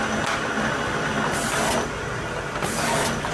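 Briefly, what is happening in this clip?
Automatic side-seal film wrapping machine running, a steady mechanical drone with faint held whining tones. Over it come short bursts of hiss and repeated clusters of sharp clacks as the tubs pass through.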